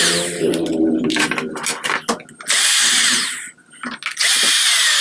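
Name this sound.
cordless drill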